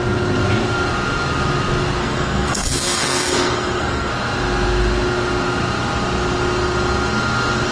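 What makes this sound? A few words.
grinder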